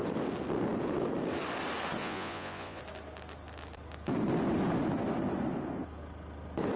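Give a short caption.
Fireworks display.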